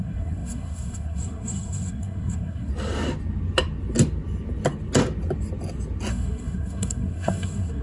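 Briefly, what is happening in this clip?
An abrasive pad scrubbing steel hand-plane parts by hand, with small metal clinks and clicks as the parts and a screwdriver are handled.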